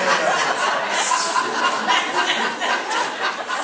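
A small congregation laughing together, with chuckles and a few voices mixed in. The laughter eases a little near the end.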